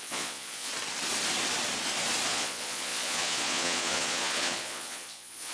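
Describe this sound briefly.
Rustling, sliding noise of garments being dumped out of post-office mail bags, coming in several swells.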